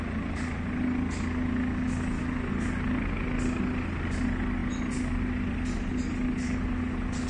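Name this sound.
engine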